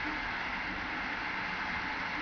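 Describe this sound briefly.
Steady running noise of a passenger train at speed, heard from inside its rear carriage: a loud, even rumble and hiss of wheels on rail.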